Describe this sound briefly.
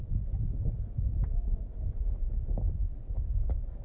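Wind buffeting the microphone.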